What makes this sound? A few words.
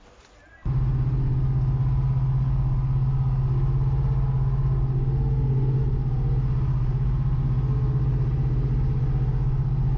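loader engine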